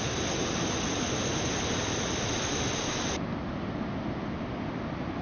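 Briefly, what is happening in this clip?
Flood-swollen stream rushing over rock at a waterfall: a loud, steady rush of white water.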